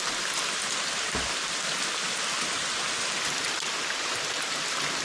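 Steady rain falling, an even hiss with scattered small drop ticks and one sharper tick just under four seconds in.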